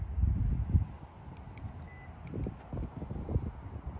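Wind rumbling on the microphone, strongest in the first second and gusting again later. Over it come a couple of faint clicks and one short faint beep a little past the middle, as the 2019 Lincoln MKC responds to its key fob's lock and unlock buttons.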